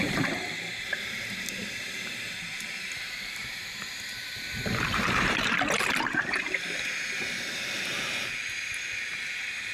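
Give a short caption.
A scuba diver breathing underwater through a regulator.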